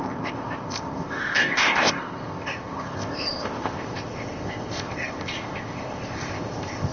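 A crow cawing a few times in quick succession about one and a half seconds in, with a few faint small-bird chirps and light clicks over quiet outdoor background noise.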